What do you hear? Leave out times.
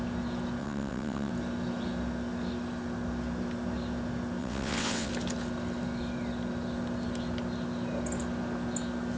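1984 Kenmore microwave oven running, a steady electrical hum with a low rumble underneath.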